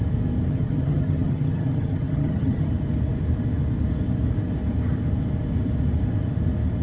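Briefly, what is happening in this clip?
Cabin noise of an Airbus A350-900 climbing after takeoff, its Rolls-Royce Trent XWB engines and the airflow making a steady, deep rumble with faint even tones above it.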